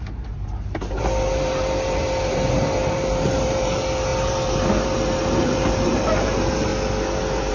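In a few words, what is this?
machine motor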